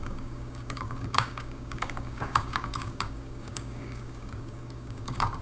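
Typing on a computer keyboard: a run of irregular key clicks, with a steady low hum underneath.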